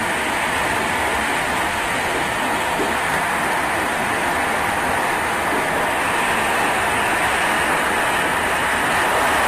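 InterCity passenger train running at speed, heard from inside its last carriage: a steady running noise that grows a little louder toward the end.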